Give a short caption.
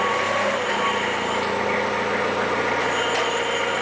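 Forklift running steadily: a continuous, even mechanical drone with a few steady tones over it.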